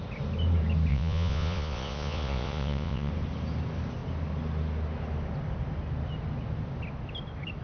南興溪橋, 大武鄉南迴公路 - waves and bird tweets
The stream flows out of the sea, Waves, traffic sound
Zoom H2n MS+XY
Taitung County, Taiwan, 24 April